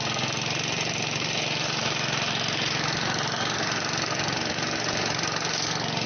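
Boat engine running steadily while the fishing boat is under way. The sound cuts off abruptly near the end.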